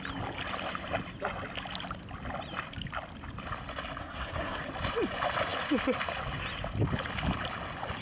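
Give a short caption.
Shallow water splashing and sloshing as a woven bamboo basket trap is swept and plunged through a flooded rice paddy, with wading legs churning the water in irregular splashes.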